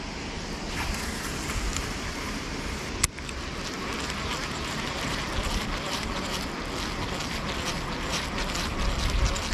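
Baitcasting reel being wound in after a cast, a fast fine ticking from its gears through the second half, over a steady rushing of wind and water. There is one sharp click about three seconds in.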